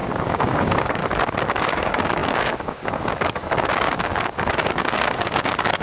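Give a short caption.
Storm-force gusting wind buffeting the microphone in a loud, rough, fluttering rush, with the jet engines of airliners on approach mixed in underneath.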